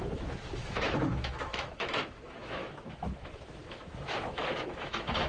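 Irregular knocks, rattles and splashes as a cast net full of small bait fish is shaken out into a bucket in a boat, fish and water dropping onto the deck, over a low wind rumble.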